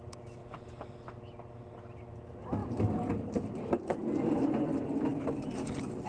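Plastic wheels of a toy roller coaster car rolling down a plastic track and onto concrete. A sudden rumbling clatter with a few knocks starts about two and a half seconds in and eases off near the end, over a steady hum.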